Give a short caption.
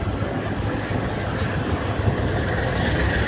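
Passenger coach of a diesel-hauled train running on the rails, heard from an open window: a steady, low running noise with a few faint knocks.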